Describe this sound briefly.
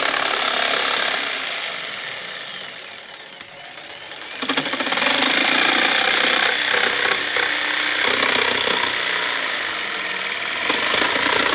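Bosch PST 900 PEL corded jigsaw cutting through a wooden board, its blade chattering steadily in the wood.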